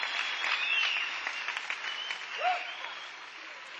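Concert audience applauding, with a few whistles and shouts; the clapping thins out and fades toward the end.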